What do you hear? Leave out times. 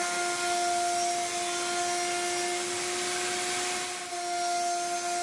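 Router mounted in a router table, fitted with a round-over cutter, running at speed with a steady high whine while small wooden pieces are fed past the bit, with dust extraction through the fence hose.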